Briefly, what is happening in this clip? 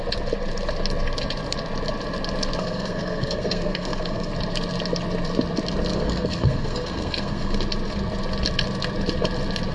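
Underwater ambience picked up by a camera.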